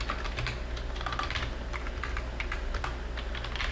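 Typing on a computer keyboard: quick, irregular keystrokes, over a steady low hum.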